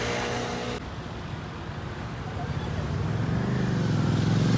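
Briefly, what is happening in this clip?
Street traffic: a road vehicle's engine running.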